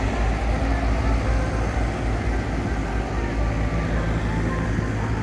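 Street traffic: a low steady rumble of motor vehicles, with one engine's hum growing clearer past the halfway point.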